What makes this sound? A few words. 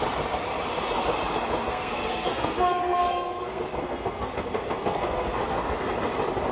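train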